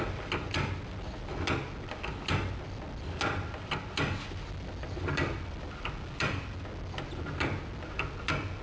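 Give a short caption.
Irregular sharp metallic clicks and knocks from parts of a Holbrook lathe being worked by hand, with no motor running.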